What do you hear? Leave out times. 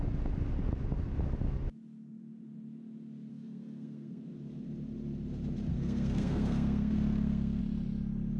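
CF Moto UForce 550 side-by-side's single-cylinder engine running under way, heard from on board.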